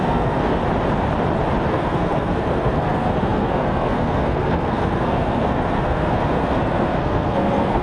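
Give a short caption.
Steady rush of airflow over a wing-mounted camera, mixed with the engine drone of a Cessna 172R flying on final approach at reduced power.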